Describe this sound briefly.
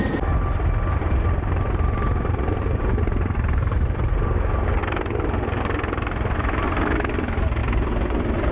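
Military helicopters in flight: the steady rotor beat and turbine whine of a Ka-52 attack helicopter passing overhead.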